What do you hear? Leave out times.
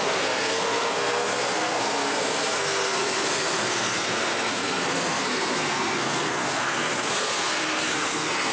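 A pack of IMCA stock cars racing on a dirt oval, their V8 engines making a loud, continuous drone whose pitch wavers up and down as the cars go around the track.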